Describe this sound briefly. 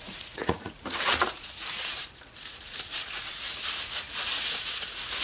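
Plastic bubble wrap crinkling and rustling as a camera lens is unwrapped.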